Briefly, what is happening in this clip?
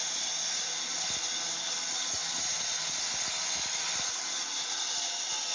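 A corded electric power tool running continuously, cutting into the concrete ground with a steady grinding noise.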